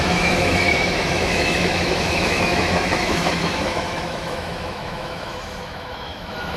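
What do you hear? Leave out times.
Empty steel coal gondola cars of a freight train rolling past close by, a steady rumble and rattle of wheels on rail.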